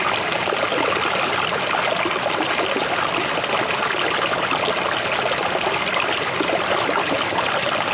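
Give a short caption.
Shallow forest stream spilling over a fallen log into a small pool, a steady babbling, splashing flow.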